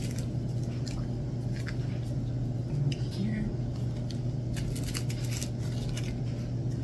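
Small clear plastic zip-top bags of diamond-painting drills being handled, crinkling and rustling in a string of short, irregular crackles.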